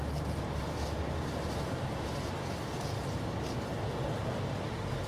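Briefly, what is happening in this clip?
Steady low rumble and hiss of outdoor background noise.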